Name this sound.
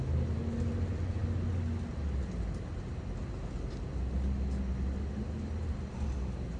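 car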